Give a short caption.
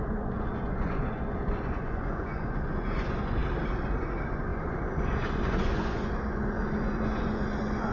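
Inside a Volvo B7RLE single-deck bus on the move: steady engine and road noise with a low drone that fades in and out.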